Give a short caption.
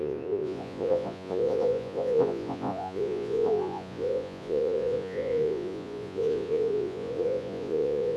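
A pigeon cooing over and over in a garden, a long run of short low coos.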